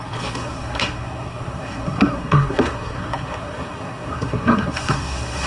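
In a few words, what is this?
object handling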